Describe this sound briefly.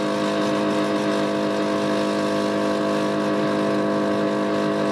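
A Nissan Maxima's VG-series V6 engine runs at steady revs while the car is driven, heard from inside the cabin: a loud drone over road noise that holds one pitch, neither rising nor falling.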